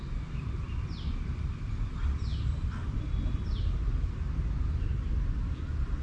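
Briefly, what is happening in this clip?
Outdoor ambience dominated by a steady low rumble.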